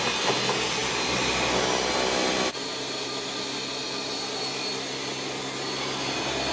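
Ninja Professional countertop blender running at full power, crushing frozen strawberries and bananas into a smoothie. About three seconds in the sound suddenly drops a little and evens out as the frozen fruit is broken down and the mix turns liquid.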